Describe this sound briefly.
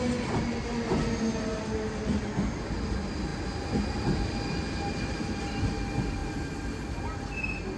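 DSB S-tog electric train rolling slowly along the platform.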